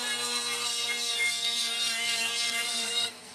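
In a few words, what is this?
rotary tool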